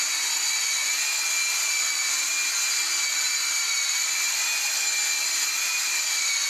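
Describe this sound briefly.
Two handheld electric polishers with round buffing pads whining steadily as they buff a red oxide cement floor.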